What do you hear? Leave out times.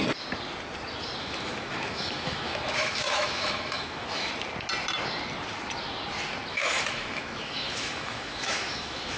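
Metal spoons clinking and scraping against plates and a pan as pilaf is served, with scattered sharp clinks of dishes on a table, about a dozen over the stretch.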